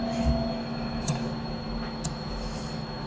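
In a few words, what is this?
computer keyboard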